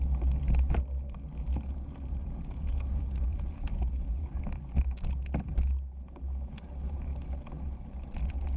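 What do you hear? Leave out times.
Bicycle ride noise picked up by a handlebar-mounted action camera on a cyclocross bike rolling over a bumpy dirt course: a continuous low rumble of wind and vibration on the microphone, with frequent sharp clicks and rattles as the bike jolts over the ground.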